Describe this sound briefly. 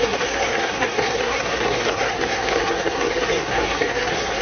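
Hard plastic wheels of a toy ride-on car rolling on asphalt while it is towed by rope, making a steady, loud grinding rumble.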